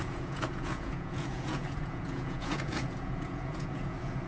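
Kitchen knife cutting through a Pacific saury on a wooden cutting board: faint scattered scrapes and light taps over a steady low hum.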